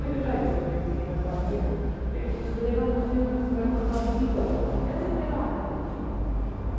Mir, Belarus, entering the church
1 August 2015